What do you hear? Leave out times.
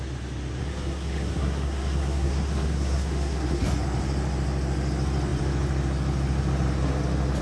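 Ambulance engine running steadily as the ambulance pulls slowly out of the station.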